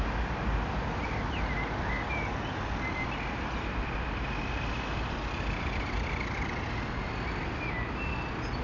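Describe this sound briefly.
Whine of a brushed-motor 1/10 short-course RC truck, rising and falling as it is throttled around, over a steady low rumble.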